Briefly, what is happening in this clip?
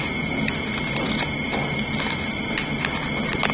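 Origami paper being folded and creased by hand on a wooden table: irregular small crackles, rustles and taps of the paper under the fingers. A thin steady high tone and faint hiss sit underneath.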